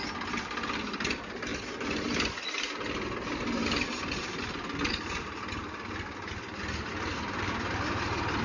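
Massey Ferguson 1035 DI tractor's three-cylinder diesel engine running steadily as the tractor drives off.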